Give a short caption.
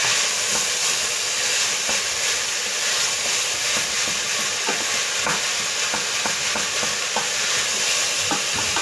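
Carrots, onion and garlic sizzling steadily in olive oil in a steel pressure-cooker pot while being stirred with a wooden spoon, the spoon knocking against the pot now and then.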